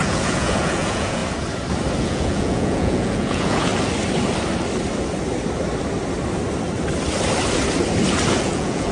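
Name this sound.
ocean waves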